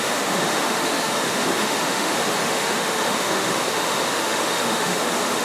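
Steady, even drone of a factory floor's running machines and ventilation, with faint steady whines above it.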